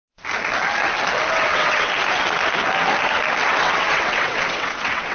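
Crowd applause: dense clapping that starts abruptly about half a second in and dies away near the end.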